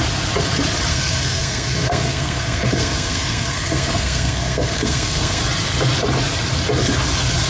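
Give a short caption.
Wooden spatula stirring fried chicken and potatoes through sizzling sambal sauce in a pot, with a steady sizzle and frequent sharp knocks of the spatula against the pot.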